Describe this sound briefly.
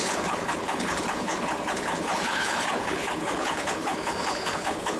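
Train wheels running slowly over the rails and points, with a rapid, even clicking and the engine running underneath.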